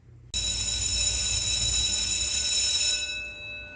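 A bright bell-like chime with several steady high tones starts suddenly about half a second in and holds for under three seconds. Its highest tones then drop away, leaving the lower tones ringing on.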